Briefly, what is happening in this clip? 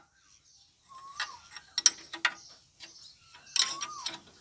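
Metal-on-metal clicking and rattling from the gears inside a Massey Ferguson 245 tractor's open transmission housing, as a thin steel rod is worked against the gear teeth and the gears are turned by hand.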